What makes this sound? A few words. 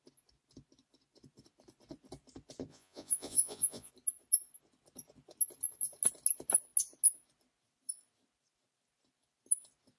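razor blade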